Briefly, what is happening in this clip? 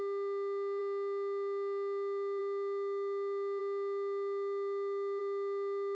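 Steady broadcast line-up test tone sounding with the colour bars: one loud, unbroken mid-pitched tone with faint overtones, unchanging in pitch and level.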